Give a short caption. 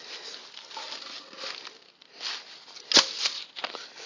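Dry leaves and wood rustling and crackling as sticks are handled and pulled from a log pile, with a few sharp knocks of wood.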